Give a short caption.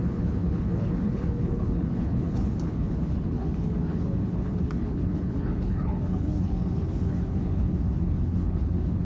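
Cabin noise of an Airbus A330neo taxiing: the steady hum of its Rolls-Royce Trent 7000 engines at low thrust.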